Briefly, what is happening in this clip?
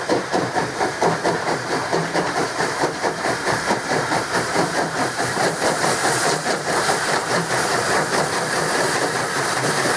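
Two steam locomotives, an LNWR Coal Tank and an LNWR Super D, double-heading a passenger train past at work.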